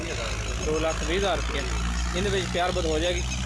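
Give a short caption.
An engine running with a low, steady drone under a man's voice.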